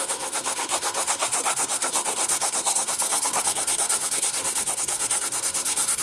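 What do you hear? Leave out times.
Graphite pencil scratching back and forth on drawing paper in a rapid, even rhythm of short strokes: hatched shading being laid down.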